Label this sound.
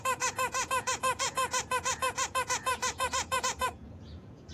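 toy parrot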